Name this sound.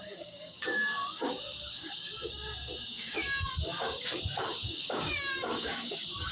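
insects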